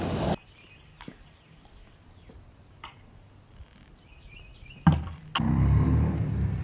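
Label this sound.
motor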